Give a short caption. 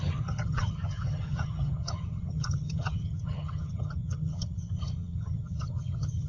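Macaque chewing and sucking at a drink carton, making many small crackles and clicks over a steady low hum.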